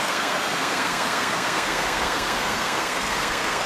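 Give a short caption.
Steady rush of a rocky mountain stream running over riffles and small rapids.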